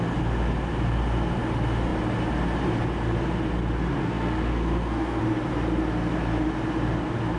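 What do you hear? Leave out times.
Diesel passenger train's engines running alongside the platform, a steady low drone that grows slowly louder.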